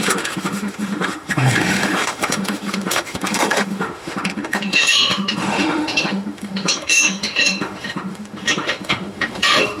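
Steel bolts clinking and tapping against the exhaust flanges as they are fitted by hand, with several sharp metallic clinks that ring briefly.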